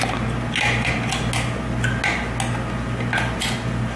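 Razor blade picking and scraping silicone off the glass electrode end of a CO2 laser tube: a string of irregular sharp ticks and short scrapes.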